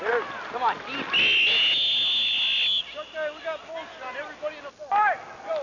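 A referee's whistle blown in one long, steady, shrill blast of about a second and a half, starting about one and a half seconds in: the signal that the play is dead. Sideline voices shout around it.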